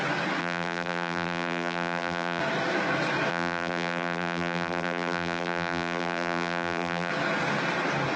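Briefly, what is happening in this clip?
Plastic-processing machine with a feed hopper running steadily as scrap plastic is fed into it, giving a constant mechanical hum with a steady whine on top.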